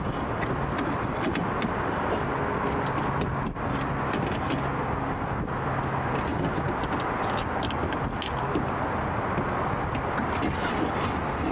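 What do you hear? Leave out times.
Light clicks and metallic knocks as a new power window motor is worked into place inside a car door's steel inner panel, over a steady rumble.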